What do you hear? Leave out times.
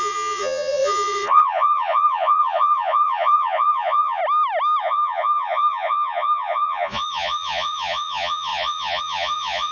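Emergency-vehicle sirens in sequence: an old ambulance's two-tone siren alternating between a low and a high note.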